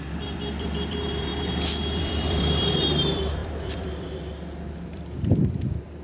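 A bus passing on the road: engine hum and road noise swell to a peak about two and a half seconds in, then fade, with a thin high steady tone over the first half. A short low thump comes near the end.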